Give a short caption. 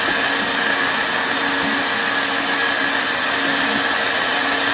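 Steady, unchanging whooshing hiss of a running machine or fan, with a faint constant hum under it.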